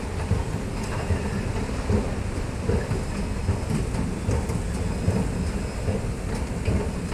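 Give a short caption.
A 2014 OTIS escalator running, with a steady rumble and irregular light clicks and rattles from the moving steps, heard while riding down on it.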